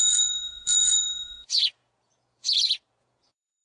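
Bicycle bell rung twice, the two rings a little under a second apart, followed by two short high bird chirps about a second apart.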